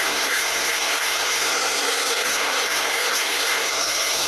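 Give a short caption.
Small angle grinder with a thin cutting disc cutting PVC pipe: a steady motor whine that sags in pitch each time the disc bites into the plastic and recovers between cuts.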